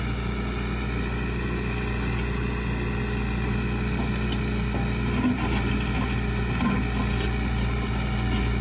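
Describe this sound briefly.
John Deere backhoe loader's diesel engine running steadily while the rear bucket digs a trench.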